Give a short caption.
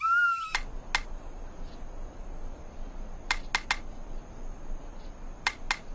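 A changing run of wildlife sounds. Birds call in runs of repeated whistled notes, and there are scattered sharp taps.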